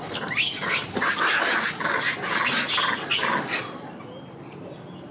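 Several macaques calling together, a rapid run of harsh, high-pitched calls for about four seconds that then stops.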